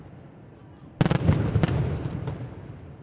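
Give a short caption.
Aerial firework shells bursting in volleys.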